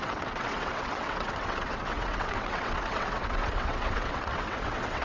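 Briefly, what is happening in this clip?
Steady hiss of rain falling on a wet stone bridge and river.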